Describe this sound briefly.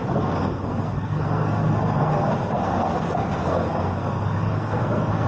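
Morbark 4600XL tracked horizontal grinder running under load.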